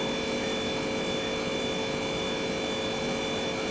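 Steady background hiss with a faint constant electrical hum of a few steady tones, unchanging throughout: the room tone of a voice recording between sentences.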